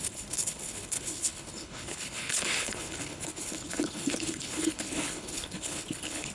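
Groundbait being mixed by hand in a plastic bucket: a faint pour of dry powder from a plastic bag, a single sharp plastic crackle about two seconds in, then scattered soft rustling and ticking as the hand kneads the damp bread and groundbait to thicken it.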